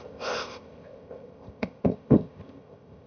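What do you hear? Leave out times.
Aerosol throttle body cleaner sprayed through its straw into a Honda four-cylinder engine's throttle body in about five short hisses.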